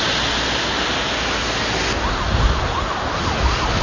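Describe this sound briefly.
Steady rushing roar of a river in flood, with a deep rumble.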